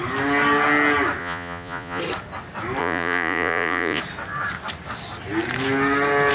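A cow mooing three times, each moo a long, even call of about a second and a half, the calls a couple of seconds apart.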